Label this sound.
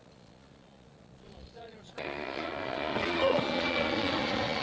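aircraft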